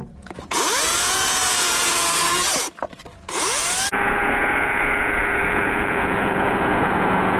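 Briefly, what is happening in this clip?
DeWalt 60V FlexVolt 16-inch brushless battery chainsaw cutting through wood slabs in four short bursts. Each burst spins up with a rising motor whine under the chain's rasp, with brief pauses and knocks between cuts.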